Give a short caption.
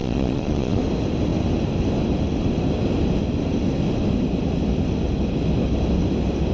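Steady rumble of a vehicle on the move, with wind noise on the microphone.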